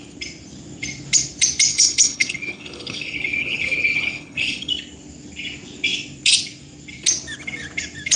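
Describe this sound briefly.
Caged lovebirds chirping.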